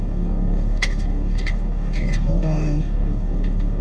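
Car engine idling steadily, heard from inside the cabin, with a few light clicks and crinkles as a clip-on air freshener is worked out of its plastic packaging.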